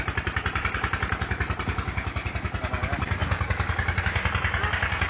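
Small engine running steadily with a fast, even putting beat, growing somewhat louder about halfway through.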